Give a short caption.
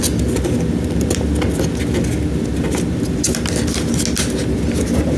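A one-dollar bill being folded and creased by fingertips: faint rustles and scrapes of stiff banknote paper with scattered short, sharp crackles, over a faint steady background hum.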